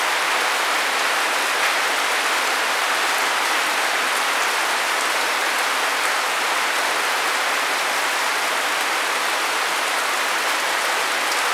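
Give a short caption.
Steady rain falling: an even, continuous hiss that neither builds nor breaks.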